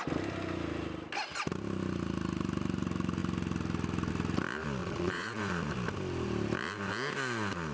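The 2016 BMW R1200 RS's two-cylinder boxer engine starts up and settles into a steady idle. From about halfway it is revved in a series of quick throttle blips, each rising and falling in pitch.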